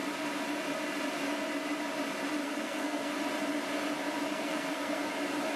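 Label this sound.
blow dryer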